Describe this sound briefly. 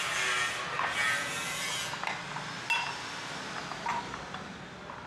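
Metal fan blades being pushed and knocked into the slots of a cast metal impeller hub resting on a concrete floor.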